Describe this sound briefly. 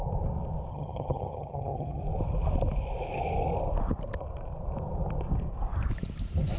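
Muffled underwater rumble and gurgling of shallow wave-stirred water, heard through a camera held at and below the surface over a cobble bottom, with scattered sharp clicks.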